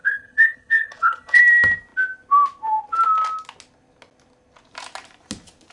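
A person whistling a short tune of about ten notes that steps up and then down, the first note scooping up into pitch. After it, a few light clicks and taps of handling.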